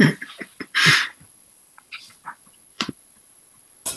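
A quiet pause with a few soft breaths from a person in a small room, then one sharp click about three seconds in.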